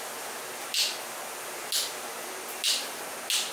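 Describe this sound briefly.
Fingers snapping in a slow, even beat.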